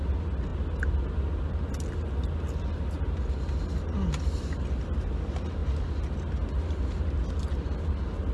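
Steady low rumble of a car ferry underway, heard from inside a car parked on its deck, with a few faint clicks from handling food.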